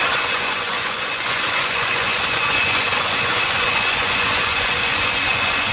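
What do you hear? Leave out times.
Helicopter noise heard from inside the cabin.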